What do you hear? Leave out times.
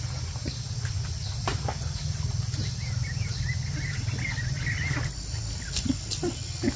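Animal calls over a steady low hum.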